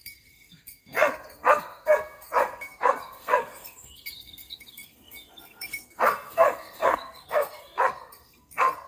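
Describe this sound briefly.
Dachsbracke hound barking on wild boar, giving voice in runs of five or six quick barks with single pairs between. Birds call faintly in the gaps.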